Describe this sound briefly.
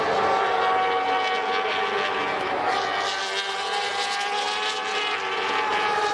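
MotoGP racing motorcycles running at speed past the trackside.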